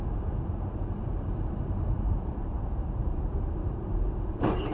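Steady road and engine rumble of a car driving in traffic, heard from inside the cabin through a dashcam microphone. A short pitched sound with a wavering pitch rises out of it near the end, followed by a sharp click.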